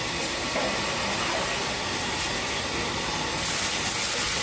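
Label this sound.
hiss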